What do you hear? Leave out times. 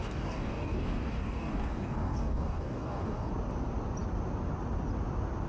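Steady outdoor background noise, a low rumble like distant traffic.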